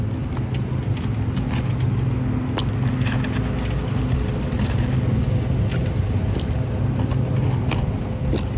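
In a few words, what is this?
hammer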